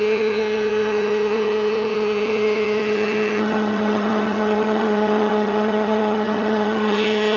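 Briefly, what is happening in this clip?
Spindle moulder running steadily with a power feeder, a hum with several steady tones, as a square length of timber is fed past a radius cutter block.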